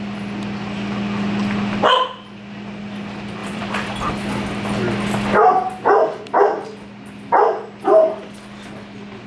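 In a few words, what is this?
dog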